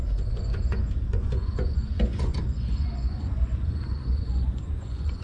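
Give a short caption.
Domestic pigeon cooing.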